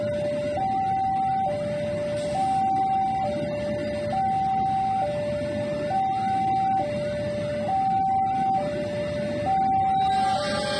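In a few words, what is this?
level crossing alarm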